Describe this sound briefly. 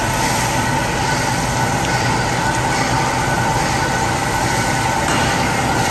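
Steady machinery hum with a few level tones over it, like ventilation plant running inside a large concrete building.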